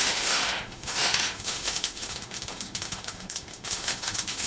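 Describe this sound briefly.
Loose plastic Lego pieces clattering and clicking against each other and the table as hands sort through them and press them together.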